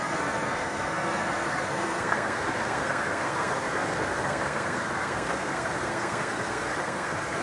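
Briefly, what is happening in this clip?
Heavy hail and rain pelting down in a thunderstorm, a steady dense hiss that does not let up.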